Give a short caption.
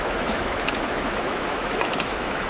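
Steady rush of flowing river water, the Rio Grande, as an even outdoor ambience, with a few faint clicks scattered through it.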